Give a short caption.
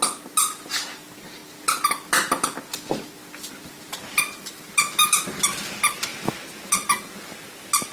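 Squeaky toy ball being chewed by a Puli puppy.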